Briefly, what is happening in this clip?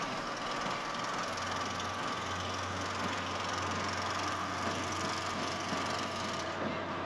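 Diesel locomotive engine running as it moves along the yard past freight wagons.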